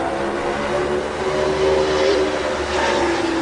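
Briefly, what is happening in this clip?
A motor vehicle's engine goes by.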